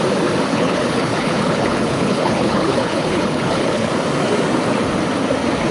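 Shallow mountain stream running over rocks: a steady rush of water heard close to the surface.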